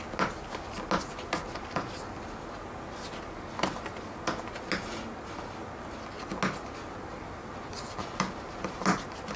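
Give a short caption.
Handling of a small paperboard retail box.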